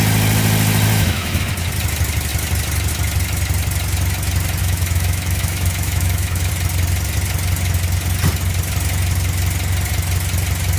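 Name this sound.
car engine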